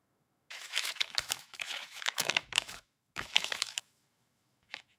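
Paper butter wrapper being unfolded and pulled open, crinkling and crackling in two stretches, followed by a single light tap near the end.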